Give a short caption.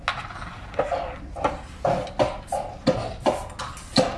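Plastic draughts pieces clacking on the board and a chess clock being pressed during a blitz game.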